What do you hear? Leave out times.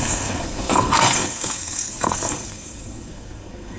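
A few sharp knocks of a metal-cased compass being batted about on a wooden floor by a white Persian kitten.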